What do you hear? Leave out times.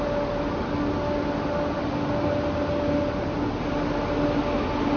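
Diesel multiple-unit train standing at the platform, idling with a steady humming drone that holds a constant pitch.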